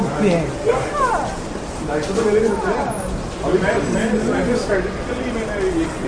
Woodfield Mall, Schaumburg, IL, USA - Santa, Christmas Eve
24 December, ~18:00